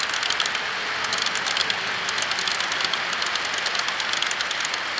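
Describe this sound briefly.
HO scale model freight cars rolling past on sectional track: a steady rattling hiss of many small wheelsets running on the rails, with fast fine clicking throughout.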